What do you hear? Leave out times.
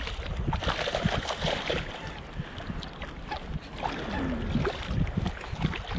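Strong wind buffeting the microphone in uneven gusts, over the hiss of surf on the beach.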